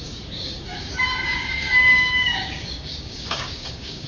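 A rooster crowing once: a single held call about a second and a half long, starting about a second in. A couple of light clicks follow near the end.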